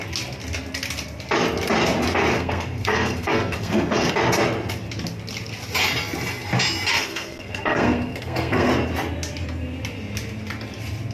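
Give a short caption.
Metal burner parts and the pan grate of a Fujidenzo gas cooking range being set back onto its stainless-steel top.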